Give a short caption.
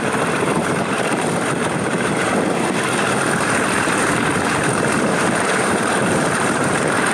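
Diesel locomotive working hard at the head of the train, heard from an open carriage window, mixed with wind rush and the running noise of the coaches on the track. A thin high whine sits above the steady engine noise.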